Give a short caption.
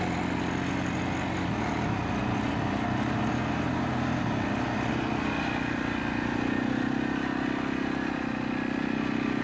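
Arctic Cat ATV engine running steadily as the quad crawls through a muddy ditch.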